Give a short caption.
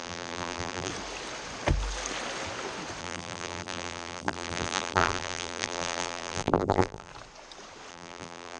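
River water rushing and splashing over a shallow riffle around a kayak.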